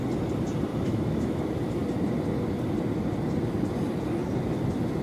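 Steady cabin noise of an Airbus A321 on final approach with flaps extended, heard from a seat over the wing: an even rumble of engine and rushing air with a faint steady hum.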